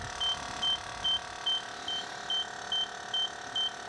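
Ford Super Star II tester beeping rapidly and evenly, about two and a half short high beeps a second, over the steady whine of the air suspension compressor filling a strut air bag. The beeping means the car has not yet reached trim height; it turns to a solid tone when it does.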